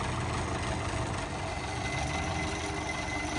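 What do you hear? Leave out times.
Towable wood chipper's engine running steadily.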